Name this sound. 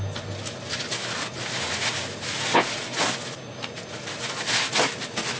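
packing paper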